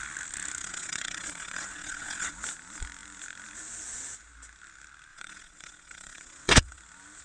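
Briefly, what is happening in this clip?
Dirt bike engines on an enduro course, their pitch rising and falling as the riders work the throttle.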